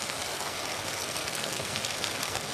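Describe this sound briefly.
Onion, tomato and yogurt spice paste sizzling and bubbling steadily in hot oil in a wok as it is fried down for a fish kalia.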